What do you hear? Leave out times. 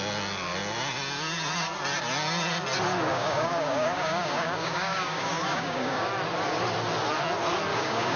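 125cc two-stroke motocross bikes racing, their engines revving up and down through the corners with the pitch rising and falling constantly.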